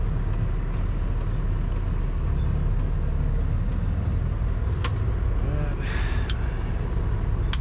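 Cummins ISX diesel engine of a Kenworth W900L rumbling steadily, heard from inside the cab as the truck pulls away from a stop. A couple of sharp clicks and a short burst of faint voice and hiss come about five and a half to six and a half seconds in.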